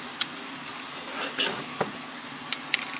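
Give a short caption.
Hard plastic and metal parts and hand tools being handled and set down.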